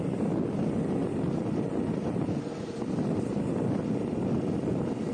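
Motorcycle on the move: a steady engine and road noise with wind buffeting the microphone.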